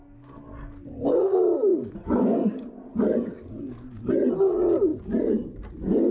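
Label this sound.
pig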